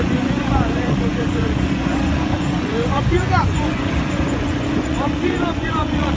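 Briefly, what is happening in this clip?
Street recording with a steady, heavy low rumble of vehicle engines, and people's voices calling out in short bursts over it.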